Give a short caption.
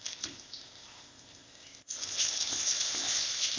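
Potato bites deep-frying in hot oil, sizzling.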